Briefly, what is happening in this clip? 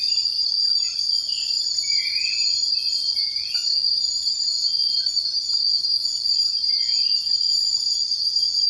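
Night-time insect chorus, a steady high-pitched trilling of many insects at once.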